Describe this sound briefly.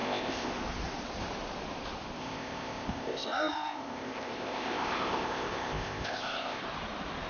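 Small surf waves washing steadily onto a sandy beach, with wind rumbling on the microphone.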